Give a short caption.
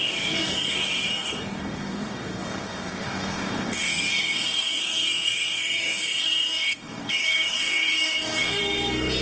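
Several car horns honking in long, overlapping blasts over engine and road noise: the celebratory honking of a wedding convoy.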